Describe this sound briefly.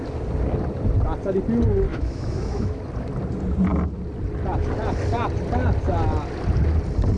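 Wind buffeting the microphone of a camera mounted on a sailboat's foredeck, with water rushing along the hull as the boat sails.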